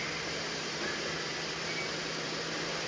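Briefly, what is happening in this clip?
Hesketh steam winding engine, a 500 horsepower twin-cylinder winder built by Worsley Mesnes of Wigan, running with a steady rushing noise.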